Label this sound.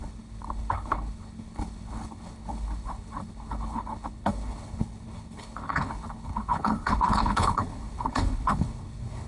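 ratchet wrench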